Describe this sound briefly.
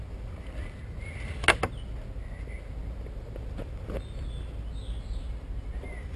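Wooden poles and sticks being handled.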